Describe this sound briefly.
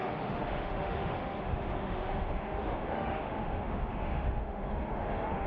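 Four-engine Airbus A380 airliner at takeoff thrust, rolling down the runway and climbing out overhead: loud, steady jet engine noise with a deep rumble.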